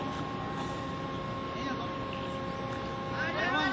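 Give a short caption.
Young players' high voices calling out across a baseball field in long, drawn-out shouts.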